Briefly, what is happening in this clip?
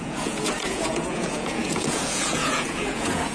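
Thin gold-rimmed armudu tea glasses clinking against each other and their glass saucers as they are handled in their box tray.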